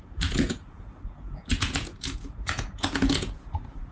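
Typing on a computer keyboard: short runs of keystroke clicks, one about half a second in, then a longer run through the second half.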